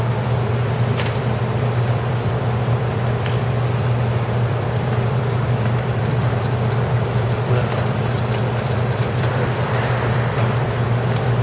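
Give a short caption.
Steady low hum with an even hiss over it, a constant machine-like drone that does not change, with a faint click or two.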